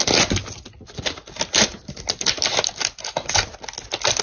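Foil wrapper of a trading card pack crinkling and tearing as it is pulled open by hand, in irregular crackles with short lulls.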